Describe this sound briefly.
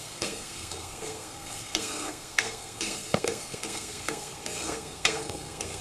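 Chopped tomatoes and green chillies frying in oil in a steel kadhai, sizzling steadily as they cook down soft.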